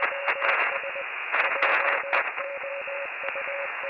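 Crackling, muffled radio-style static with a beeping tone that keys on and off in short and long dashes, like Morse code.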